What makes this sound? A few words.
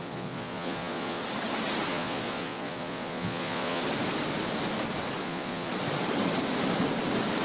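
ocean waves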